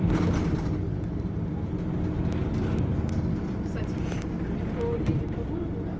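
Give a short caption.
Mercedes-Benz Citaro C2 hybrid city bus standing at a stop with its diesel engine idling, a steady low rumble.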